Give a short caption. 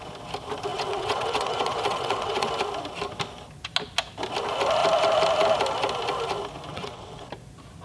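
Electric domestic sewing machine sewing a straight stitch along a seam.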